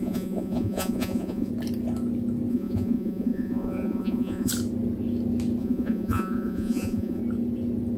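Crab shells being picked apart by hand: scattered small cracks and clicks, two sharper snaps near the middle, over a steady low hum.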